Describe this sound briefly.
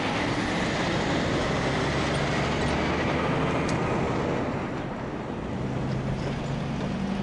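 Diesel semi trucks passing close by, engines running under load with tyre and road noise, the engine note stepping up and down.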